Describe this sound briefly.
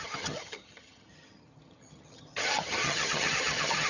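A heavy corded power drill cranks a bare Volkswagen four-cylinder engine over by its crankshaft.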